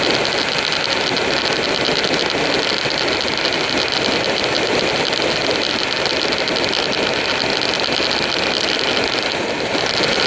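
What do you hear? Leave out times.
Buell 1125R motorcycle's V-twin engine running at a steady cruise, mixed with the rush of wind and road noise over a bike-mounted camera.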